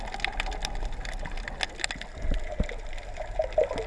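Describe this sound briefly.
Muffled underwater water noise from a camera held under the surface: a steady watery rush with scattered clicks and gurgles.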